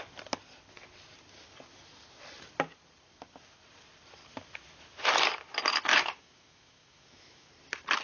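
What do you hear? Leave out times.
Hands handling a red metal pencil tin: a crumpled cloth rustling as it is pulled out, and the tin's lid and the pencils inside clicking and rattling, in several short bursts with pauses between.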